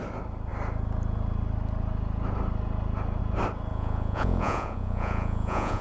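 Benelli TRK 502X's parallel-twin engine running steadily at low revs while the bike sits stuck on a loose dirt climb, with a short blip a little past halfway. Repeated short hissing puffs sound over the engine.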